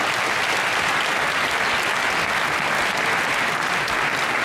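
Arena crowd applauding steadily at the end of a boxing round.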